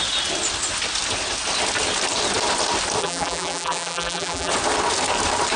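Steady rain falling on nearby surfaces: an even hiss scattered with many small drop ticks.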